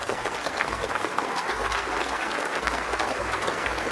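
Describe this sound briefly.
Audience applauding steadily, starting just as the speech ends.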